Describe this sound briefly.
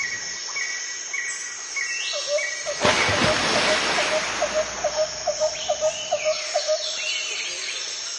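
Outdoor nature soundscape of several birds calling and singing, with chirps, falling whistles and runs of evenly repeated notes.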